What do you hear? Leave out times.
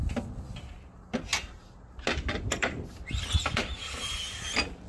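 Aluminium rip fence of a Bosch GTS 635-216 table saw being handled on the saw table: several sharp clacks as it is set down and fitted.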